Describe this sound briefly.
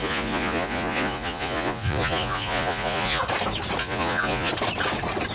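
A flock of young chickens peeping and chirping continuously, with many short clicks and taps among the calls and some wing flapping.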